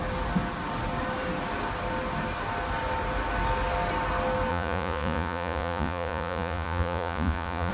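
A train on the line giving out a steady whine of several held tones over a low rumble. The lowest tone fades out a little past halfway.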